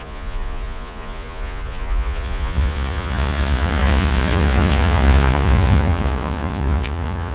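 A car creeping along a gravel track close by, its low engine rumble and tyres on gravel growing louder from about two seconds in, loudest around five seconds, then easing off. Wind buffets the microphone throughout.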